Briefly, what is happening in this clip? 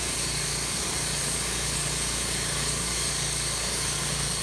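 Wood-Mizer portable bandsaw mill running steadily, its engine at full speed while the band blade saws through an oak log, with a thin high whine over the engine.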